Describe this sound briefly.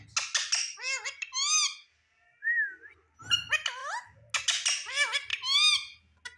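Indian ringneck parrot calling in two bouts of quick, sharp whistled and squawked notes, with a single short whistle in the pause between them.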